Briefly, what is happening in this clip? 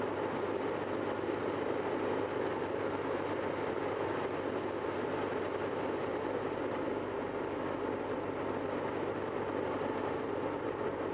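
Cessna 172's piston engine and propeller droning steadily in flight, heard from inside the cabin along with the rush of air.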